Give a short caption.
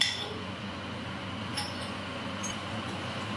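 Three light clinks of glass or kitchenware as condiment jars and bottles are handled during cooking.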